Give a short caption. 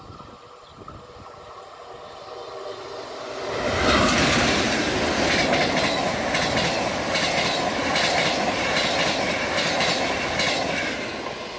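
Trenitalia regional train passing close at speed.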